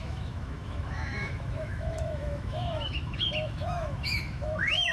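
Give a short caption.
Aviary birds, parrots among them, calling: many short, shrill squawks and whistles that sweep up and down in pitch, over a soft lower note repeating steadily underneath.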